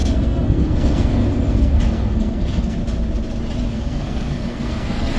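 Scania OmniCity city bus heard from inside the passenger cabin: a steady engine and road rumble with a few light rattles, easing slightly near the end.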